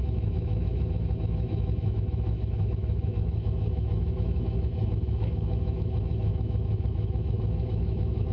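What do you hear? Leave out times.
1998 Camaro LS1 5.7-litre V8 with SLP long-tube headers, heard from under the car, idling steadily with a low exhaust note.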